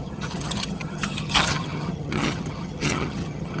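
Someone crunching and chewing a mouthful of PopCorners popped-corn chips, in a run of irregular crisp crunches. A low steady hum sits underneath.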